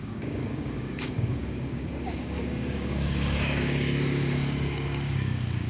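A motor vehicle's engine running as it passes, growing louder to a peak about three and a half seconds in and then fading, with tyre hiss at the loudest point. A single sharp click comes a little over half a second in.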